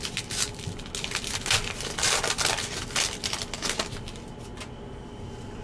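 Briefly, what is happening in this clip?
Black foil wrapper of a 2020 Contenders Optic Obsidian football card pack crinkling and tearing as it is opened by hand.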